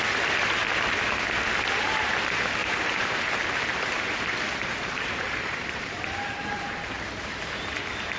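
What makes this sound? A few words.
crowd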